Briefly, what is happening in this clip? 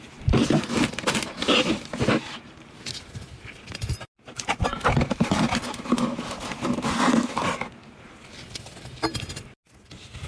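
Powdered laundry detergent being poured and scooped onto clothes in a washing machine drum, with fabric rustling and a gloved hand rubbing the powder into the laundry. It comes in several separate bursts of pouring and scraping with short breaks between them.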